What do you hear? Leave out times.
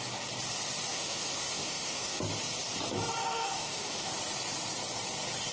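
Diced onion and capsicum frying in oil and butter in a kadai, giving a steady sizzle, while thick onion-tomato masala paste is poured in over them.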